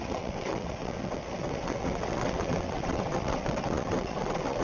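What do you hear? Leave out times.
Golf cart driving, with a continuous rumble and rattle from its wheels rolling over a wooden boardwalk.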